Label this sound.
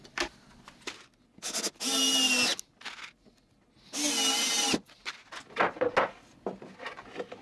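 cordless drill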